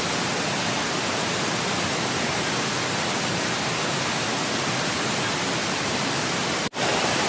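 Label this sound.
noise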